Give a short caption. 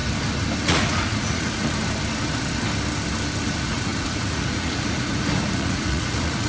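Commercial meat mixer-grinder's electric motor running steadily with an even hum, grinding seasoned beef into sausage meat.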